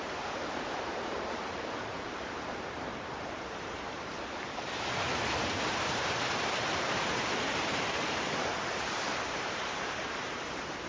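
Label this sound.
ambient noise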